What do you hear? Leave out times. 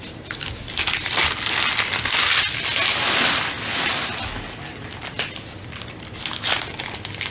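Foil wrapper of a trading-card pack crinkling and tearing as it is opened by hand.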